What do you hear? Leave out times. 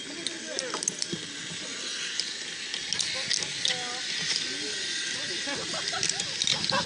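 Metal carabiners and harness hardware clicking and clinking irregularly as the safety gear is handled on a ropes course, over a steady high-pitched background hiss.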